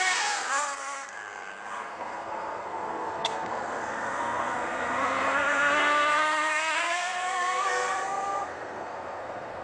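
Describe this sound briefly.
Small two-stroke nitro engine of an HPI MT2 RC monster truck running at high revs.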